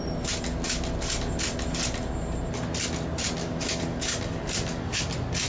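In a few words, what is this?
spray bottle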